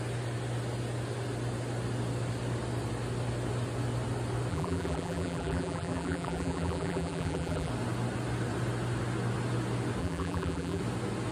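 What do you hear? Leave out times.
Hydromassage bed running: its pump and water jets give a steady hum over a constant rushing hiss.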